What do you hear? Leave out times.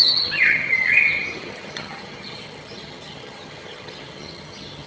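Male common blackbird singing two short phrases of fluting whistled notes with high thin notes mixed in.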